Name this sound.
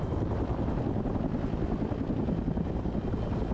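helicopter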